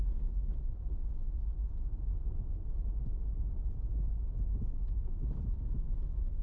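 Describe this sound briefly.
Jeep driving slowly on a dirt road, heard from inside the cab: a steady low rumble of engine and tyres, with a few scattered small clicks.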